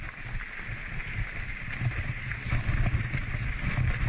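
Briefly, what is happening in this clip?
Mountain bike being ridden along a rough trail: an uneven low rumble from tyres and wind on the microphone, with scattered rattles and clicks from the bike.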